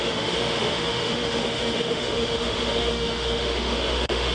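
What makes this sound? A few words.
blender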